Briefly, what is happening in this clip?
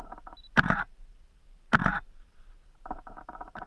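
Photographer's camera firing its shutter several times, two of the clicks just after a short autofocus beep, heard through a GoPro mounted on the camera, with rustling handling noise in between.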